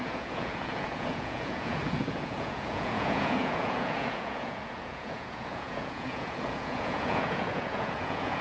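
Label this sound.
train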